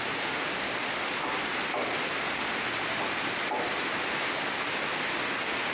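Light tropical rain falling steadily. A few sharper single drops land close by, about one, one and a half and three seconds in.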